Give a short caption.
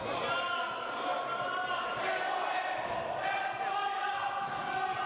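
Basketball bouncing on a sports-hall floor during play, with short sharp knocks scattered through. Indistinct voices chatter throughout, and everything echoes in the large hall.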